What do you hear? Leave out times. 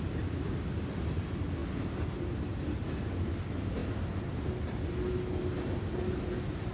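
Freight train of open-top hopper cars rolling past at steady speed: a continuous low rumble of steel wheels on rail with scattered light clicks.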